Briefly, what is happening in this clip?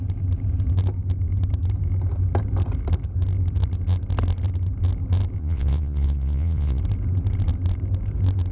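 Steady low wind rumble on the microphone of a bicycle-mounted camera, mixed with road noise from a road bike's tyres rolling on asphalt, with a few brief knocks from bumps in the road.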